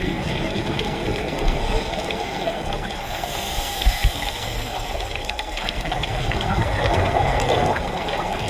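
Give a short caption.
Muffled underwater noise picked up by a camera in its waterproof housing.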